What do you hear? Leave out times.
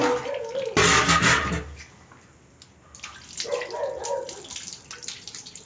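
Water splashing and being poured from a pot over a wet monkey as it is scrubbed by hand.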